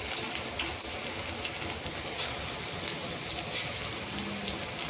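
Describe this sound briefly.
Ridge gourd fritters (janhi pakoda) deep-frying in hot oil in an aluminium kadai: a steady sizzle full of small crackles and pops.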